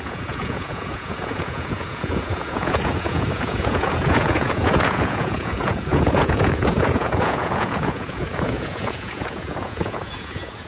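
Wind buffeting the microphone of a camera on a moving motorcycle, a loud rumbling rush that swells and eases, with the bike and road noise underneath.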